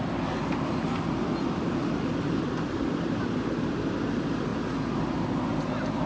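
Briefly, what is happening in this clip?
JCB 3DX backhoe loader's diesel engine running steadily under load as the backhoe arm digs into sand and gravel.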